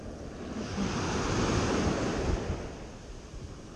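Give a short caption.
Small waves breaking and washing up a sandy shore.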